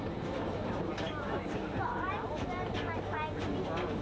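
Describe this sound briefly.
A crowd of passengers walking and chatting as they board a ferry, with many footfalls on the deck and stairs. Underneath is the steady low hum of the moored ferry's engines.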